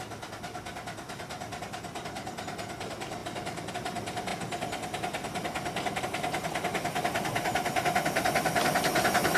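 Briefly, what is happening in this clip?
A miniature railway steam train approaching.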